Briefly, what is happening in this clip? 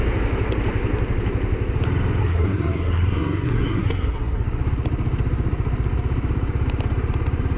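Honda CB Twister 250's single-cylinder engine running while riding, mixed with wind and road noise.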